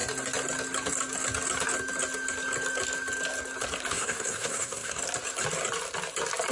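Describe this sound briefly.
Wire whisk beating fast against a stainless steel bowl, a steady rapid metallic clatter, as hot milk is poured in a thin stream into egg yolks, sugar and cornstarch: tempering the yolks for pastry cream.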